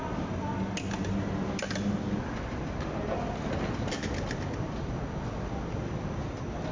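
A few sharp, isolated clicks and taps of utensils at a street-food stall, about a second in, near two seconds, and a small cluster around four seconds, over a steady background hubbub of a busy market.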